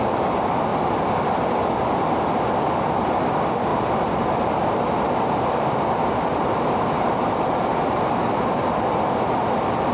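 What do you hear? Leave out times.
Steady rushing in-flight noise heard from inside an aircraft cabin.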